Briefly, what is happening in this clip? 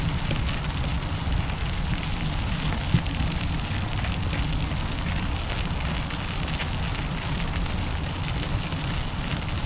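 Bicycle tyres crunching and crackling over a gravel trail, with a low wind rumble.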